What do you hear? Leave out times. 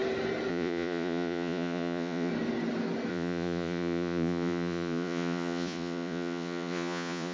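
Vacuum cleaner running steadily over a heavily soiled carpet, its motor hum shifting in pitch as it is pushed.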